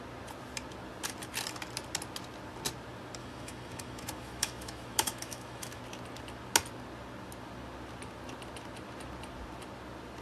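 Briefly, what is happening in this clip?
Computer keyboard typing: irregular, scattered keystrokes with a few louder single clacks, over a faint steady hum.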